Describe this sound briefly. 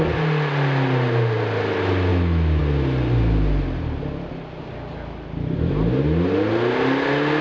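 Hyundai Genesis Coupe 2.0T's turbocharged four-cylinder engine, breathing through an ARK GRIP stainless cat-back exhaust with dual tips each side, revved repeatedly while standing.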